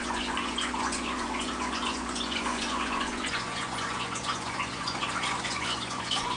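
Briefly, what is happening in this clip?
Water dripping and trickling, with a low steady hum of sustained tones underneath that shifts a few times.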